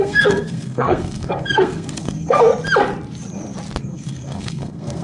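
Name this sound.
animal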